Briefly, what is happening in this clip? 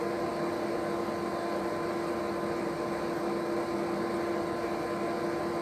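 Steady background hum with a faint hiss, holding two constant tones and no separate sounds.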